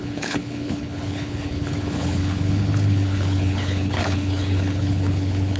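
A steady motor hum that grows louder about two seconds in, with a few short sharp clicks over it.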